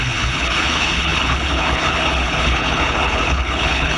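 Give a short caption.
Spec Racer Ford GEN3's four-cylinder engine running hard at high revs, heard from the cockpit with wind rush over the car.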